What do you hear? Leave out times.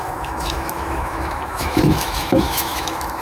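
Raw chicken leg pieces set down in an oiled glass baking dish.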